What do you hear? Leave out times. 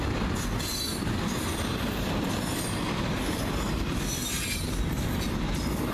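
Train cars rolling steadily past close by: a continuous rumble of steel wheels on rail with clickety-clack over the joints and repeated short high-pitched wheel squeals.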